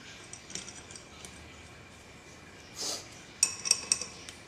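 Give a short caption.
Steel lathe chuck and backing-plate parts clinking as they are handled.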